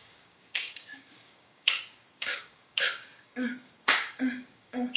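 Fingers snapping in a loose rhythm, a sharp snap roughly every half-second to second, with a soft hummed voice joining in about halfway through.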